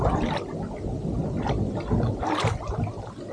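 Paddle strokes from a kayak on calm water: a few short splashes and drips as the double-bladed paddle dips in and lifts out, over a low rumble.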